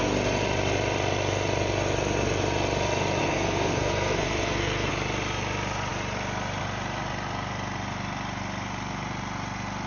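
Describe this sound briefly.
Motor of a small tracked sprayer running steadily.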